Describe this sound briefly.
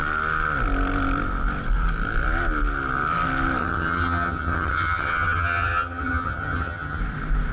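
Motocross motorcycle engine at race pace.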